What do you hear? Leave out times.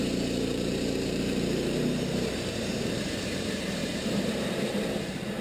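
Wood-Mizer LT15 portable band sawmill's engine running steadily.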